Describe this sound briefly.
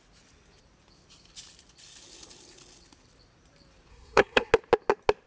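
White granulated seasoning pouring from a coconut-shell bowl into a wooden mortar with a soft hiss.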